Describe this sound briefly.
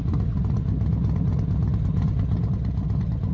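Racing motorcycle engines running loudly in a steady low drone.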